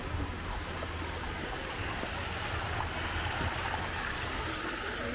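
Small artificial waterfall splashing over rocks into a stream, a steady rush that grows louder past the middle.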